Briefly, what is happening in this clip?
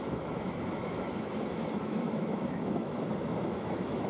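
Freight train of flat wagons rolling past at steady speed: a continuous rumble and clatter of wagon wheels on the rails.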